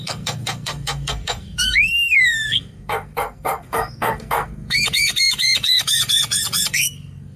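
Javan myna calling: fast runs of dry clicks, one rising-and-falling whistle about one and a half seconds in, and a quick series of short repeated whistled notes in the middle, then a brief pause before a few more clicks near the end.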